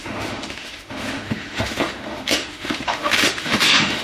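Clear plastic wrap on a cardboard shoebox being cut and torn open by hand, an irregular crinkling and rustling that grows busier and loudest near the end.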